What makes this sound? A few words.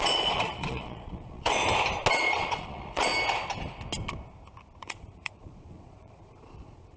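gunshot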